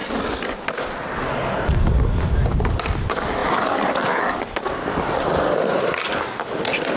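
Skateboard on concrete: wheels rolling with a deep rumble, sharp clacks of the board and trucks hitting down, and metal trucks grinding along a concrete ledge. The rumble comes about one and a half seconds in, the grind follows, and clacks recur throughout.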